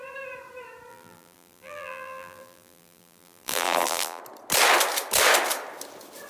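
A hare-hunting hound baying in long, drawn-out calls, twice in the first few seconds, as it runs a snowshoe hare's track. Then three loud gunshots in quick succession, under a second apart, about midway through.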